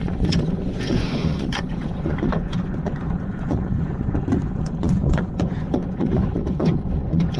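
Small outboard boat motor idling with a steady low hum, under a brief hiss about half a second in as the lure is cast from a spinning reel, then irregular clicks and knocks as the line is reeled in.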